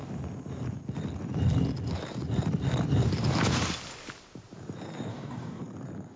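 Stone staircase sliding out and unfolding step by step: grinding, rumbling stone with a run of small clacks. It builds to its loudest about three and a half seconds in, then dies away.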